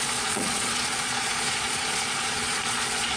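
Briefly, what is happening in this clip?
Potato strips and bell pepper sizzling steadily in hot oil in a wok. A few sharp knocks break through.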